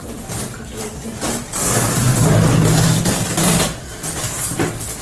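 Packing tape being peeled off a cardboard box: a rough, rasping rip, loudest from about two to four seconds in.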